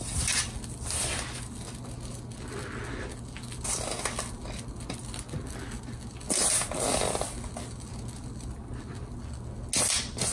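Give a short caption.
Damp puttu flour being scooped by hand from a steel bowl and dropped into a cloth-lined steamer: irregular crumbling and rustling.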